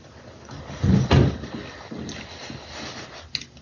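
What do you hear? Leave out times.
A person chewing food with soft mouth noises.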